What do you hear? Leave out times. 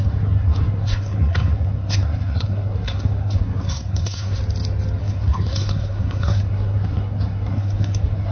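Close-miked mouth sounds of someone eating spicy carbonara instant noodles and fried dumplings: chewing and slurping with many small, sharp wet clicks scattered throughout. A steady low hum runs underneath.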